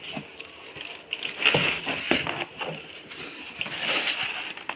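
Cardboard carton and plastic wrapping being handled as a packed unit is pulled out from its foam: irregular rustling and scraping with scattered small knocks.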